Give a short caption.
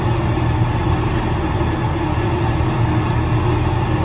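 A steady low hum of background room noise.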